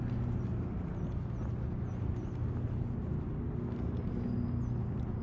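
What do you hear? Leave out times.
Steady low hum of city traffic.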